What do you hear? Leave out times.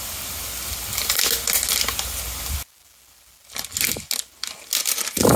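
Paper and a plastic zip bag being handled, crinkling and rustling in irregular bursts.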